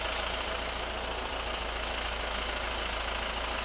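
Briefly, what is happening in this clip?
Air-cooled Volkswagen 1600 single-port flat-four with dual Weber 34ICT carburettors and a merged exhaust header, idling steadily.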